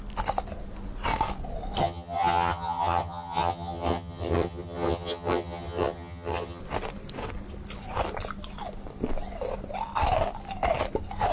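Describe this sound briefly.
Close-miked biting and crunching of carbonated ice chunks, with sharp cracks one after another.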